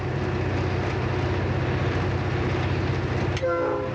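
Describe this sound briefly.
Diesel locomotive engine droning steadily, heard from inside the cab as the train runs along the track.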